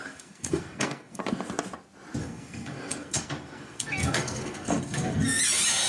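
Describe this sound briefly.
Domestic cats meowing in rising, wavering calls.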